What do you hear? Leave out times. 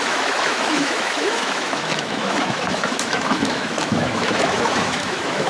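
Shallow river water rushing steadily over a stony riffle.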